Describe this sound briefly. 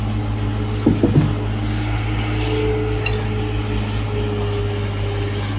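Excavator's diesel engine running with a steady low drone.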